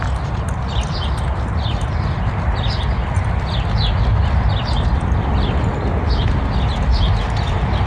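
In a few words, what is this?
horse hooves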